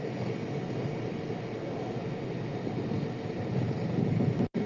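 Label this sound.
ship machinery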